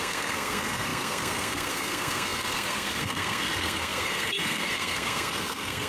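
Steady rain hiss over a wet street, with traffic driving through on the wet road. A brief high-pitched toot comes about three-quarters of the way in.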